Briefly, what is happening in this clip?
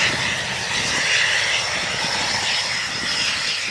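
Hawker Hunter jet's turbojet engine running loud on the runway: a steady roar with a high whine on top that sinks slightly in pitch and slowly fades as the jet moves away.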